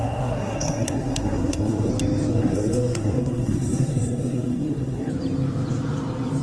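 A low steady rumble, with high chirps and a few sharp clicks from wildlife over it in the first three seconds.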